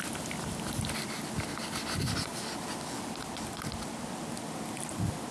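A metal spoon scraping and stirring inside a foil-lined boil-in-the-bag meal pouch, the pouch crinkling, with scattered small clicks.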